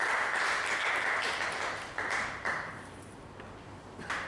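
Audience applauding, the clapping thinning out about three seconds in, then swelling again about a second later.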